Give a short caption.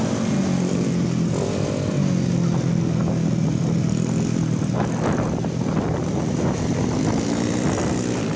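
Motor scooter engine running on the road, its pitch rising and falling with the throttle, with heavy wind noise buffeting the phone's microphone.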